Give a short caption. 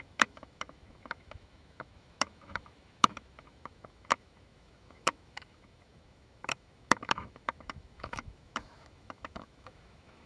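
Irregular sharp clicks and ticks, some single and some in quick clusters of two or three.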